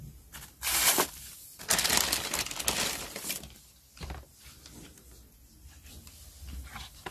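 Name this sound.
knife cutting vegetable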